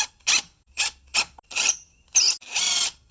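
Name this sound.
impact driver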